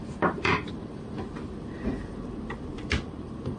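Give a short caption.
Small scattered clicks and taps of a screwdriver backing out the screws that hold the fuser roller unit in a laser printer's metal frame.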